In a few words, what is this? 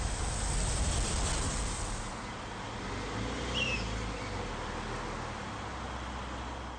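sports car engine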